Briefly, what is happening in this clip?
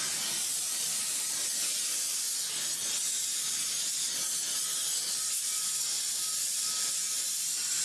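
A hand-held gas torch hissing steadily, its flame played on a brass casting being joined with a filler rod.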